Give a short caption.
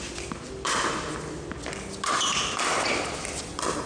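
Pickleball rally.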